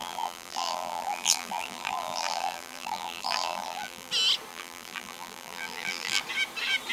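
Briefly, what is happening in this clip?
Bush ambience of wild birds calling: runs of soft, low, evenly spaced calls with scattered higher chirps.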